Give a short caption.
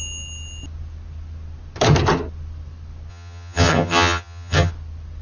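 Kitchen handling sounds: a sharp clunk as a toaster oven door is opened, hard knocks of a wooden cutting board and a metal baking tray being set down and handled, and two runs of quick clicks.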